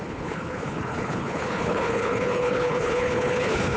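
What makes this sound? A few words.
train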